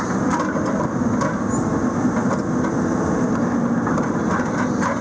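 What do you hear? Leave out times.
Diesel engine of the heavy machine carrying a Rotobec grapple saw, running steadily as the boom and grapple move logs and a root stump.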